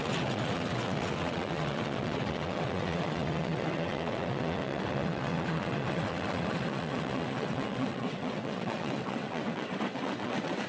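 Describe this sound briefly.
Double-stack intermodal freight train rolling past: steady rumble of steel wheels on rail from the well cars.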